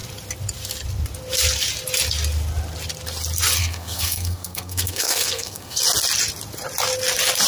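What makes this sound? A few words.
branches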